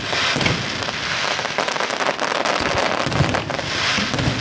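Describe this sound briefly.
Aerial fireworks display.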